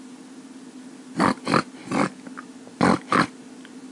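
Pig oinks: five short grunts, three in quick succession and then two more, over a steady low hum.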